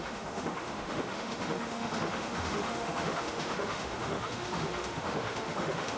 Sound effects > Other mechanisms, engines, machines
a recording I made of our offset press running and stopping.